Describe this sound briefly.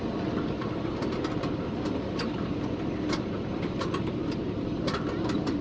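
Ride aboard a 7½-inch gauge miniature railway train: the wheels on the track give a steady rumble, with sharp, irregular clicks and ticks throughout.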